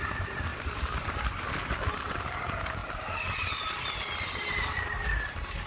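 Space Mountain roller-coaster train running fast along its track, a steady rumble and rattle, with a high squeal falling in pitch from about halfway through for some two seconds.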